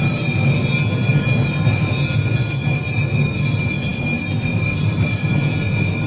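Temple bells ringing continuously during aarti, a dense, steady clangour of overlapping rings with a low rumble beneath.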